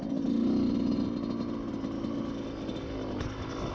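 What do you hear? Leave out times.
Dirt bike engine running close to the microphone while riding a dirt track, its pitch rising and falling repeatedly as the throttle is opened and closed.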